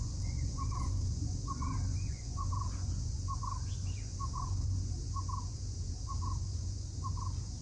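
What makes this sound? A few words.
nestling birds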